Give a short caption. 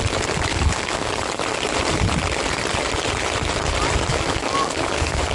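Steady rain falling on open ground, a continuous even hiss.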